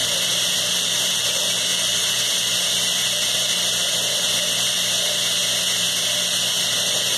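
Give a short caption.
Steady high-pitched hiss with a faint low hum beneath it, unchanging throughout.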